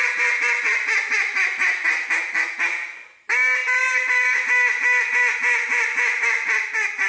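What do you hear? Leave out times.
Acrylic RNT Daisy Cutter Diablo duck call blown in long runs of rapid quacking and chatter, four strings broken by short pauses for breath, the first ones dropping in pitch toward their ends.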